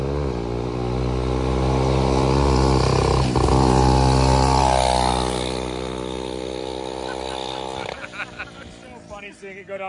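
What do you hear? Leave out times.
Small turbocharged go-kart engine revving hard and pulling away, its note rising and dipping through gear changes as the kart runs along the road.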